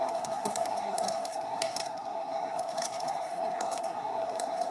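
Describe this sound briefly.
Maja flake ice machine running: a steady machine hum with a constant whine, overlaid by irregular crackling and crunching as ice flakes break off the frozen drum and tumble down the chute.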